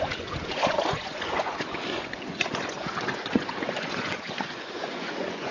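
Water sloshing and lapping, with scattered small clicks and knocks.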